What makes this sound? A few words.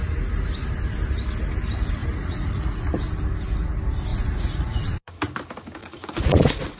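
bird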